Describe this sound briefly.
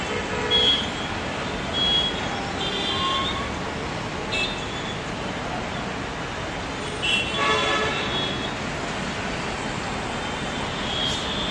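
Steady road-traffic noise with several short horn toots scattered through it.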